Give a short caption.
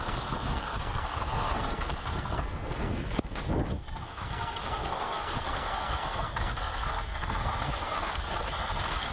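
Skis sliding and carving over snow at speed, a continuous scraping hiss, with wind rushing and rumbling over the body-mounted camera's microphone.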